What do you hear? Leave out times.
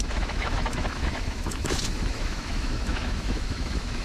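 Wind buffeting a mountain biker's camera microphone over tyres rolling down a dry dirt singletrack, with scattered clicks and rattles from the bike.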